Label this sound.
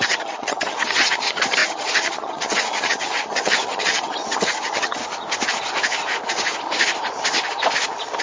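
footsteps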